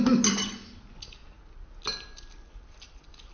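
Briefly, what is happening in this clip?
Metal spoons clinking and scraping against ceramic soup bowls as two people eat quickly.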